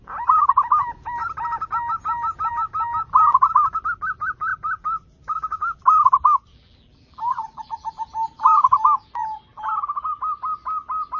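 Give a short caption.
Zebra dove (perkutut) cooing.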